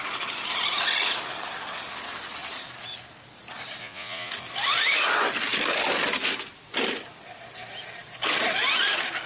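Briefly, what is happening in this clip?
Traxxas Slash VXL 4x4 RC truck's brushless electric motor whining up in pitch in several bursts of acceleration, with its tyres scrubbing on asphalt.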